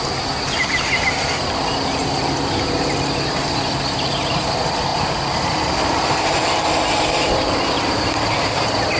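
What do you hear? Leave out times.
Outdoor insect chorus of crickets or cicadas: a steady high-pitched drone.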